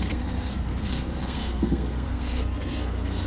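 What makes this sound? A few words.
spray bottle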